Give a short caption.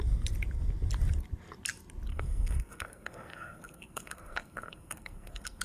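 Close-miked ASMR mouth sounds: a run of sharp, wet clicks and smacks.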